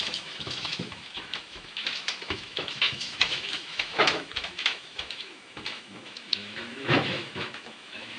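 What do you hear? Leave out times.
A puppy's paws pattering on a wooden floor, with scattered light clicks and a few soft thumps.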